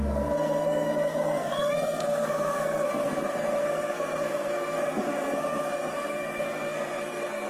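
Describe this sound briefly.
Meridian 341 motor yacht's engines running.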